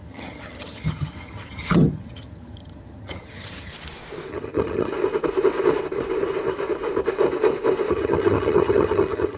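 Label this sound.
rubbing wood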